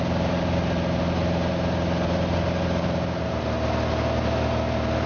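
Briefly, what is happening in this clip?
Light aircraft's engine and propeller droning steadily inside the cabin in flight.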